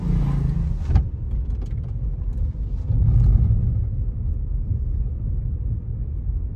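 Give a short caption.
Car engine and road noise, a steady low rumble, with street traffic.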